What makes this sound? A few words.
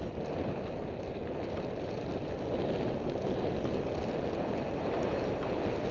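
mountain bike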